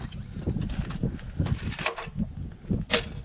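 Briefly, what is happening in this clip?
Sharp metallic clicks and clinks from a torque wrench and socket being worked onto a semi-truck wheel's lug nuts as the wheel is torqued back on. There are several irregular clicks.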